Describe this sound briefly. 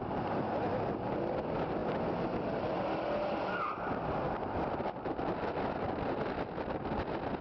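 Muscle cars driving in convoy, engines and tyre noise running loud and steady.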